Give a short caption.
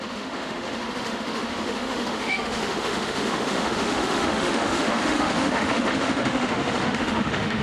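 A narrow-gauge train's carriages rolling past, wheels clicking over the rail joints.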